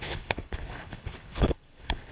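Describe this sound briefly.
Microphone handling noise: irregular knocks and scraping rustles as the mic is jostled while sunscreen is rubbed into the face.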